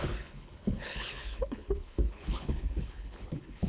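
Excited Boxer dog scrambling about a hallway: its paws thud on the floor over and over, with huffing breaths and a few brief squeaks about one and a half seconds in.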